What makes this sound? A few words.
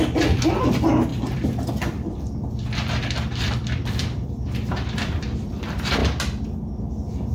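puppy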